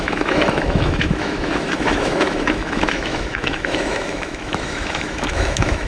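Mountain bike rolling along a dirt and gravel singletrack: a steady crunch of tyres with frequent sharp ticks and rattles as the bike runs over stones, and wind rumbling on the microphone near the end.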